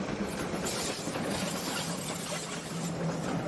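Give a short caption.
Ivatt Class 2MT 2-6-2T steam tank locomotive working a train past at close range.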